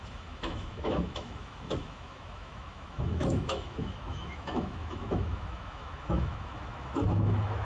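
Scattered knocks and clunks of someone moving things about off to the side, with low rumbling clunks about three seconds in and a louder one near the end.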